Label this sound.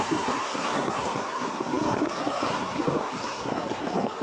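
jet airliner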